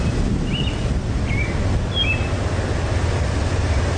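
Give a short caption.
Wind rumbling on the microphone.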